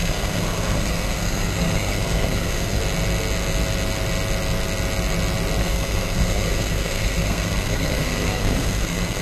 Sound effects > Objects / House appliances
electric static buzzing
My speaker is buzzing monotonously because of slight disconnection. Recorded with Redmi 9C.